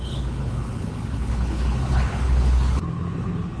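A loud, low, steady rumble of background noise that cuts off abruptly about three seconds in.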